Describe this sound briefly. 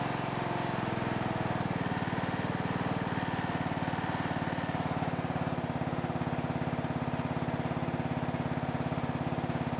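Craftsman lawn tractor engine running steadily just after a cold start.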